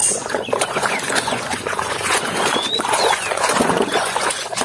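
Muddy water splashing and sloshing in a plastic basin as a toy truck is swished and scrubbed by hand, with trickling and dripping throughout.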